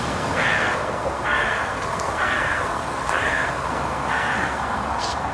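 A crow cawing five times, about once a second, over a steady rushing noise.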